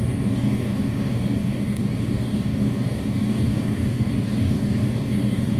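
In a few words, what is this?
furnace inducer fan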